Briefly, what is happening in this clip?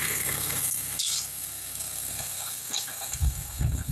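John Deere tractor's diesel engine running steadily under load as it drags a stalk-removal tool through dry cotton stalks, with sharp crackling and snapping from the stalks being torn out.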